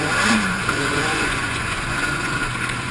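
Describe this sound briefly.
Quad (ATV) engine running under way on a trail.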